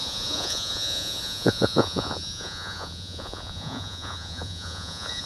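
Bolon K901 Steel Ranger quadcopter's tiny motors whining at a high pitch, the pitch sliding up and down as the throttle changes. Three sharp knocks come close together about one and a half seconds in.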